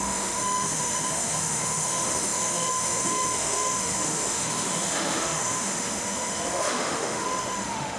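Pedestrian-operated electric tug running under load, with a steady whine over a rolling rumble and rattle of wheels. The whine stops about seven and a half seconds in, and there is a single clunk shortly after.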